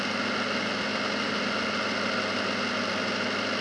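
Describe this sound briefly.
Polaris Sportsman 570 ATV's single-cylinder engine running steadily at cruising speed, under a steady rush of wind and tyre noise on pavement.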